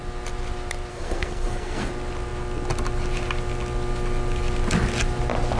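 Steady background hum with a few faint, scattered clicks from a small Phillips screwdriver turning the screws that hold a laptop battery in place.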